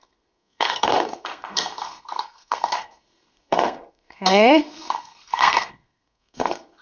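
A metal spoon clattering and scraping against a bowl as wrapped sweets are scooped up and tipped into a second bowl: a quick, irregular run of clinks and knocks. A brief exclamation from a voice cuts in about four seconds in.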